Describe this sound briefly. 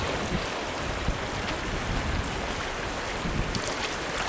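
Shallow stream running over stones, with gusts of wind rumbling on the microphone.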